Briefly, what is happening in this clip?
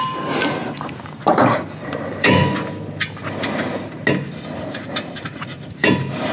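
Irregular light metallic clicks and clinks, some ringing briefly, as a Trask 2-into-1 exhaust pipe is worked into position against a Harley-Davidson Dyna's engine and frame.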